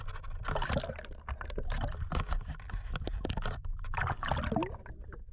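Water sloshing and splashing against the hull of a small outrigger boat, in irregular splashy bursts over a steady low rumble.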